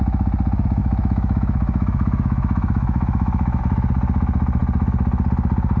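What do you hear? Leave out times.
Honda CRF450L's single-cylinder four-stroke engine idling steadily, with an even, rapid pulse and no revving.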